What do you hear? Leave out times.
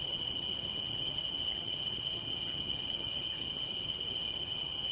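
A dense chorus of many insects calling together, a continuous high-pitched shrill in two steady pitches.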